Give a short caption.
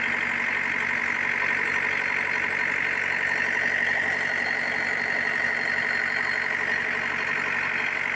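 Komatsu PC50MR-2 mini excavator's diesel engine idling steadily with its hydraulic pump running, a constant hum with a high-pitched edge and no change in speed, on a machine whose hydraulic system is weak.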